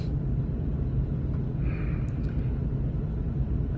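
School bus engine idling, a steady low rumble heard from the driver's seat inside the bus, with a faint brief sound about two seconds in.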